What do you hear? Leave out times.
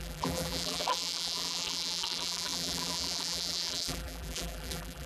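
Car window tint film being handled. There are short rustles and clicks.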